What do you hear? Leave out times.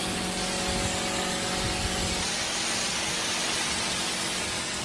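Pressure washer spraying: a steady hiss of the water jet over the hum of its pump motor.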